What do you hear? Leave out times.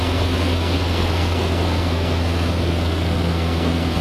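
The Super Decathlon's four-cylinder Lycoming engine and propeller droning steadily, heard inside the cockpit.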